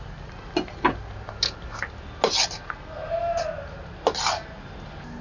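Metal spoon clinking and scraping against a steel wok while stirring thick chilli sauce: a handful of sharp clinks, the two loudest about two and a half and four and a quarter seconds in.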